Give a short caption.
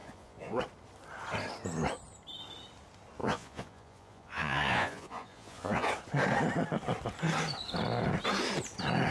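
Golden retriever vocalising in play: a few short barks.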